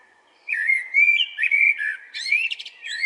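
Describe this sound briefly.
Male common (Eurasian) blackbird singing.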